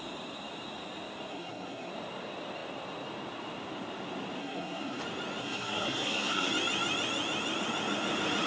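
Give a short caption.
London Northwestern Railway Class 350 Desiro electric multiple unit coming into the platform.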